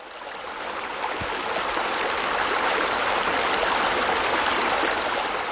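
Running water, a steady rushing sound like a flowing stream, that fades in over about a second and begins to fade out near the end.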